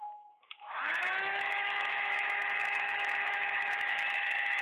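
Hair dryer switched on about a second in, its motor spinning up and then running steadily with a constant whine and rush of air.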